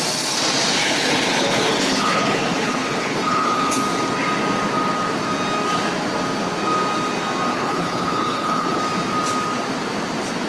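Excavator-mounted pile-driving rig: a loud hissing machine noise dies away over the first couple of seconds, leaving a steady machinery drone with a steady high tone through most of the rest and a couple of faint clicks.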